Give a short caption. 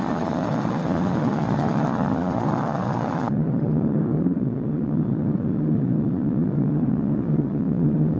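AH-64 Apache helicopters' rotors and twin turboshaft engines running, a heavy, dense rumble as they fly.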